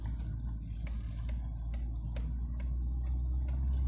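A car driving slowly along a rough dirt track, heard from inside the cabin: a steady low engine and road drone, growing slightly louder, with several sharp knocks and rattles from bumps in the track.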